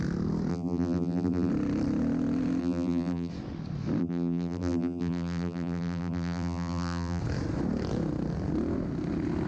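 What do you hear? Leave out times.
Dirt bike engine heard from on board during a motocross race. It is loud and keeps revving up and easing off as the rider works the throttle. The throttle is cut briefly a few times along the way.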